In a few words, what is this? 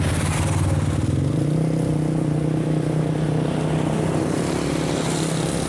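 road traffic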